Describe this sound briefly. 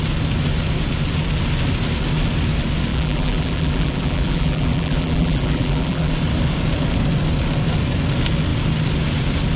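Steady cabin noise of a car driving on a wet road in rain: a low engine and tyre drone with a hiss of spray and rain.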